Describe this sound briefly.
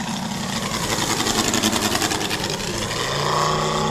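Engine and propeller of a radio-controlled scale model Let Z-37 Čmelák crop-duster flying past.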